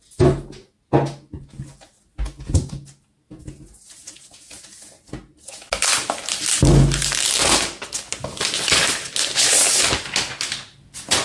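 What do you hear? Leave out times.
A few short knocks and taps as things are handled and set down on a wooden table.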